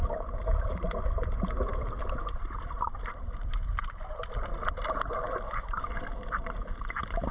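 Underwater sound picked up by a submerged camera: a steady muffled rumble and water hiss, with many small clicks and crackles scattered throughout.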